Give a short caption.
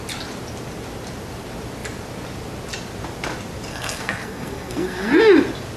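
Close-up eating sounds from chicken wings and fries: scattered small clicks and smacks of chewing and finger-licking.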